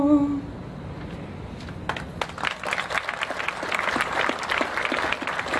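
A singer's long final held note, with a slight vibrato, ends in the first second; about two seconds in, a crowd begins applauding, the clapping growing and carrying on.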